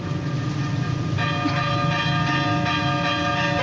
Ascensión de Guarayos, Bolivia - Campanary Church
Sound of the bells of a Church in Guarayos.
30 January 2007